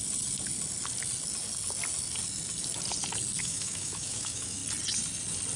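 Air hissing steadily out of an ATV tyre through its torn-out valve stem, with a few faint scattered ticks over the hiss.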